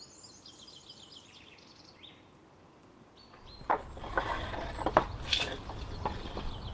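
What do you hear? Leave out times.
Woodland birdsong: several small birds singing repeated trilled phrases.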